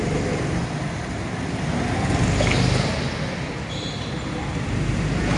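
Go-kart motors running as several karts lap an indoor track, a steady drone that swells a little near the middle, with one kart passing close at the start.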